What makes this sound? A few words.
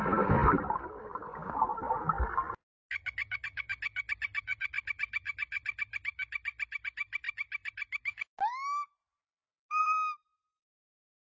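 frog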